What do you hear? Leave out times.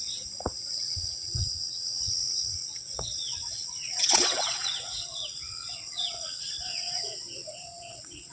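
Splashes in pond water.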